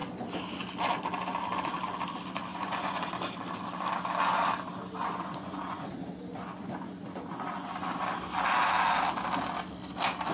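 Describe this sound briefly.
Plastic toy excavator pushed back and forth by hand on a hard floor.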